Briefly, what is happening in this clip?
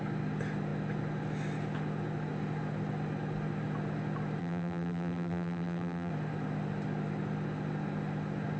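Samsung microwave oven running with a steady low hum.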